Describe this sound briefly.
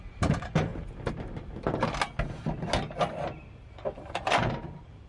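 Camp cooking on a Jetboil gas stove. First comes a long run of clicks and clatter of utensils and cookware.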